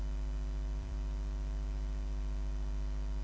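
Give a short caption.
Steady electrical mains hum and buzz from the recording setup: a constant low drone with several fixed overtones above it and a faint hiss.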